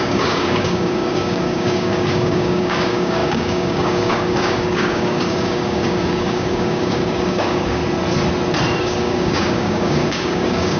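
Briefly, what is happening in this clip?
Hydraulic building-in press for book blocks running in a bindery, a steady machine hum with several constant tones, broken by frequent sharp knocks and clacks as books are handled and the press works.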